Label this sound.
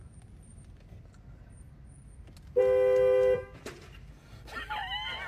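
car horn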